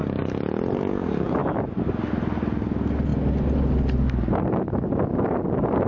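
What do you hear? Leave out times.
Off-road 4x4's engine running under load, heard from inside the cab as it drives a rough, rocky trail, with scattered knocks and rattles.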